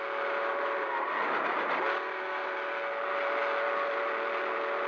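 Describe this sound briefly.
Steam locomotive whistle sounded through a sound-changer app: a series of long, steady blasts of several notes at once.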